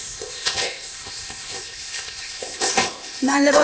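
Chopped onion and green chilli sizzling in oil in an aluminium kadai, stirred and scraped with a perforated metal spoon: a steady frying hiss with a few scrapes of metal on the pan.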